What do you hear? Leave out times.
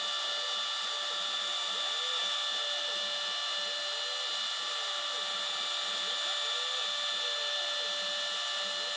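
Homebuilt CNC router running steadily as it mills pockets in florist foam: the spindle gives a steady high whine, while a lower tone rises and falls again and again as the motors drive the cutting head back and forth.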